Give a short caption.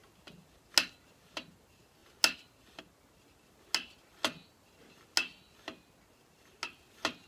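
Scattered sharp clicks and light metallic clinks of small parts and a hand tool being handled on a tractor hydraulic lift cover.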